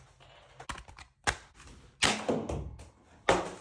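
Toy foam-dart blaster shots: a couple of light clicks, then two louder, sharp shots about a second and a quarter apart in the second half.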